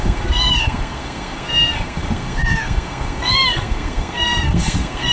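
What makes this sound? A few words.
kitten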